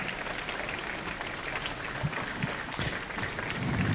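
Audience applauding: dense, steady clapping from a crowd, with one sharper clap about three seconds in.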